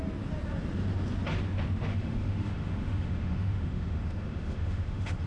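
City street noise heard while walking: a steady low rumble with a few sharp clicks, about one and a half seconds in, at about two seconds and again near five seconds.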